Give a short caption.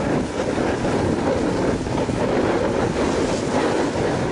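Steady rushing noise of a snowboard sliding down a groomed run, its base and edges scraping over packed snow, mixed with wind buffeting the microphone.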